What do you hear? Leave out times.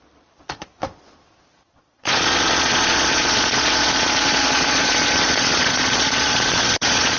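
A few light handling taps.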